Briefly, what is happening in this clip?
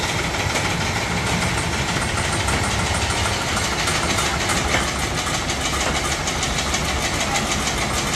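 Motor-driven 9-inch tobacco (khaini) cutting machine running steadily, its blade chopping dry tobacco leaves in a fast, even rhythm.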